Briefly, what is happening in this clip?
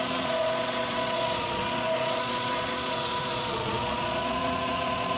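Harbor Freight pneumatic air polisher with a foam pad buffing compound into a plastic case: a knock and some handling, a few short bursts.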